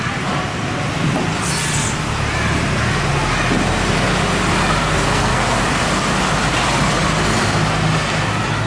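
A motor engine running, a low steady hum that comes in about two seconds in and holds, over general traffic noise.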